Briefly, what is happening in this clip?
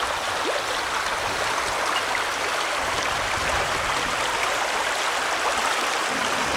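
Shallow stream running over stones and gravel, a steady babbling rush of water.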